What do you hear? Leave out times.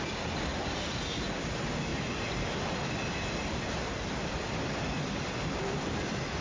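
Autorack freight cars rolling past close by: a steady rumble of steel wheels on rail with wheel clatter, and a high-pitched wheel squeal now and then.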